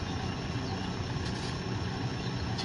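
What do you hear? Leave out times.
JCB backhoe loader's diesel engine idling steadily.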